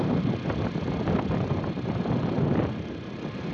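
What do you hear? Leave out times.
Motorcycle running at road speed, its engine and the rush of wind over the microphone making a loud, steady noise.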